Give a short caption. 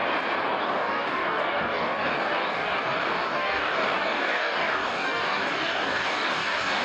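Antonov An-225 Mriya's six turbofan engines running at power as the aircraft rolls along the runway: a loud, steady jet roar.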